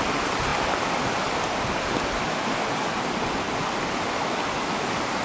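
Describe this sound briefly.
A steady rush of running water, with irregular low rumbles of wind buffeting the microphone.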